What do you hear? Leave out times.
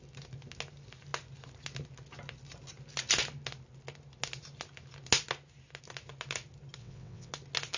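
Firewood burning in an agungi, a traditional Korean wood-fired firebox, crackling with frequent irregular sharp pops. A few pops are louder than the rest, and a low steady hum runs underneath.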